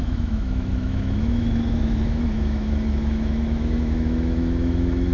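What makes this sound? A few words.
motorcycle engine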